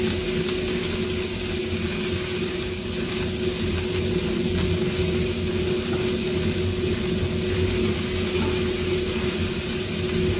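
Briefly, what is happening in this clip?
Lumpiang shanghai spring rolls deep-frying in a pot of bubbling oil, with a steady sizzle, while diced meat sizzles in a flat pan beside them as it is stirred with a utensil. There are a couple of faint clicks, and a steady hum runs underneath.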